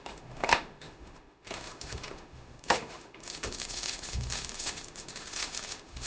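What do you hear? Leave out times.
Hands opening a trading-card box: cardboard and plastic wrapping rustling, crinkling and tearing.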